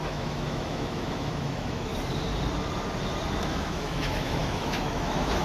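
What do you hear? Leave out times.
Dump truck's diesel engine running with a steady low hum, heard from inside the cab.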